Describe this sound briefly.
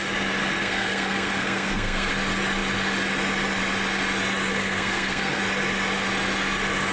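Hot-air rework station blowing steadily onto a memory chip to melt its solder so the chip can be lifted off the board.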